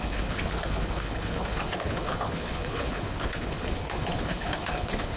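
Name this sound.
thunder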